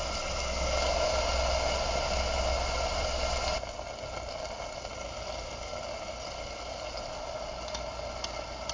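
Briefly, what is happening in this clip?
Diced tomatoes, scallions and serrano pepper frying in oil in a stainless steel pot.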